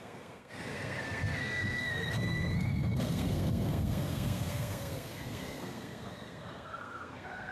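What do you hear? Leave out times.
Water rushing down the wide chute of a shoot-the-chute ride, a steady wash of noise broken into several stretches.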